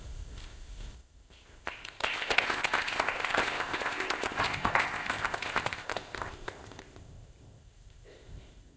refrath, waldorfschule, aula, vorspiel - refrath, waldorfschule, aula, vorspiel 04
alljährliches klavier vorspiel der Klavierschüler in der schulaula.hier: die weihnachtslieder auswahl
soundmap nrw - weihnachts special - der ganz normale wahnsinn
social ambiences/ listen to the people - in & outdoor nearfield recordings